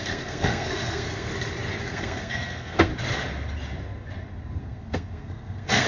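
Knocks and scraping as a Masonite door slab is shifted about on the bare metal floor of a cargo van: a sharp knock at the start, another about two and a half seconds in, and a short scrape near the end.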